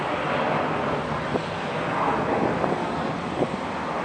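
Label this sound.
jet airliner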